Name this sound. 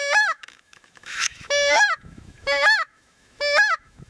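goose call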